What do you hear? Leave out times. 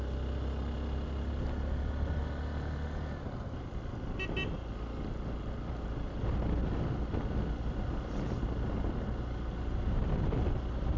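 Motor vehicle engine running steadily.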